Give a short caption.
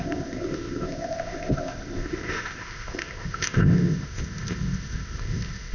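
Muffled underwater sound recorded beneath the surface.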